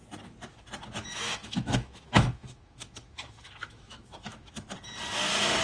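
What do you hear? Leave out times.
Ryobi cordless power tool driving a bolt to mount a bracket.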